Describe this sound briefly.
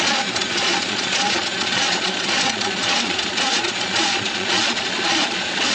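Electric drain-cleaning machine running steadily, its motor humming and the spinning cable rattling as it works through a kitchen drain line clogged with grease.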